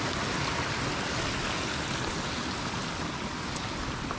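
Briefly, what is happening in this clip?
Mountain stream rushing steadily over rocks below, with a few faint clicks of footsteps on a gravel path.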